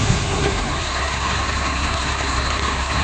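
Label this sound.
garbage truck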